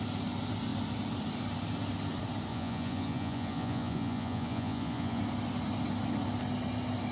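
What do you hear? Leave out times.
Combine harvester running steadily while cutting wheat.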